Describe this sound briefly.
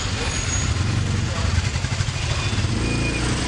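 Tuk-tuk (auto rickshaw) engine running steadily, heard from inside the open cabin as it drives through busy street traffic.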